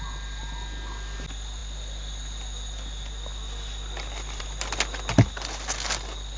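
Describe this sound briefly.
Bamboo sticks and split bamboo slats knocking and clattering against each other as they are laid over a pit in the earth.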